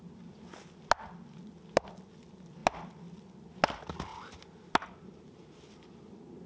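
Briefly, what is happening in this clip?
Axe chopping into a firewood round on a chopping stump.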